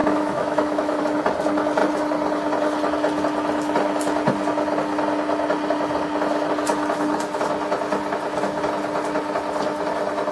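Sharp XE-A203 cash register's thermal receipt printer running continuously, feeding out a long printed report, with a steady motor hum and buzz. A few faint paper rustles come from the printout being handled.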